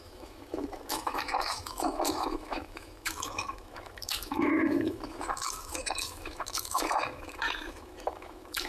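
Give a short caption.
A person eating close to the microphone: quiet chewing with frequent short mouth smacks and clicks.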